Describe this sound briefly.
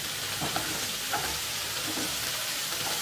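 Chana dal, ridge gourd and potato sizzling in a pan while a wooden spatula stirs them, with a few soft knocks of the spatula against the pan.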